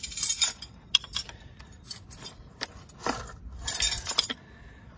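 A metal 23 mm combination wrench clinking and scraping against the tractor's trans-hydraulic drain fitting as it is snugged down by hand: irregular small metallic clinks, thickest about three to four seconds in.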